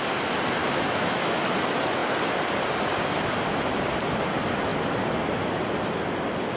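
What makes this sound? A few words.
surf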